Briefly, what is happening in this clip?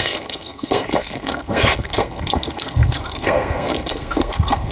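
Close-miked mouth sounds of someone gnawing and chewing a soft-stewed braised donkey hoof, with many short clicks of lips and teeth.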